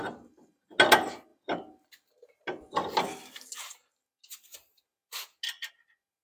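Drilled cast-iron brake rotor (a C6 Corvette Z51 rotor) being slid onto the hub over the wheel studs, with several scrapes and clunks of metal on metal as it seats. A few lighter clicks follow near the end.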